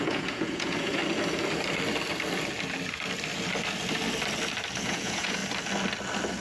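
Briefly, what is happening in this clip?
OO gauge model locomotive running along the track: a steady mechanical whirr with many small, irregular clicks from the wheels on the rails.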